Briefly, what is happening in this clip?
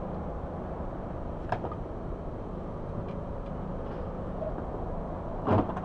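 Knocks and snaps as a stuck regulator panel is worked loose from a VW New Beetle door.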